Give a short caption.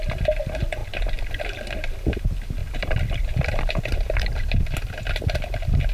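Muffled underwater sound of a camera submerged in a river.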